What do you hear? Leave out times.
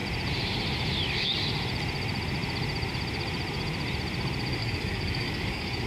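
Outdoor bush ambience with a steady low rumble of background noise and a few short bird chirps.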